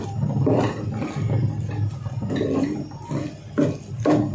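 Wooden spoon stirring and scraping sautéed vegetables in a steel pot, with several sharp knocks of the spoon against the pot, over a low steady rumble.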